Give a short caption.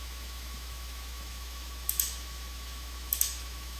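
Computer mouse clicking.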